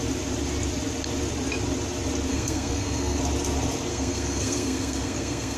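Unniyappam balls frying in oil in an unniyappam pan: a steady soft sizzle and bubbling, with a few light clicks as a fork turns them against the pan.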